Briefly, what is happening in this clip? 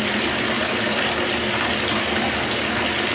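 Bath faucet running steadily into a fiberglass bathtub as it fills: an even, unbroken rush of water.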